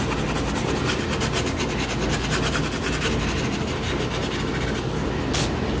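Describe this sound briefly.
A coloured pencil scratching and rubbing on paper as it draws and fills in small patches, with a few light taps along the way.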